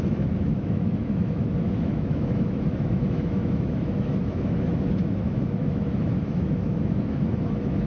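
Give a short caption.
Airbus A319-111 cabin noise during the descent to land: an even low rumble of engines and airflow past the wing with flaps out, with a thin steady hum above it, heard from a window seat over the wing.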